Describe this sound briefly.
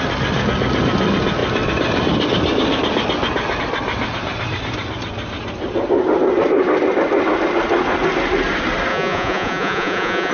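G-scale model steam locomotives running on track, their wheels rolling on the rails while their onboard sound units play steam chuffing and hiss.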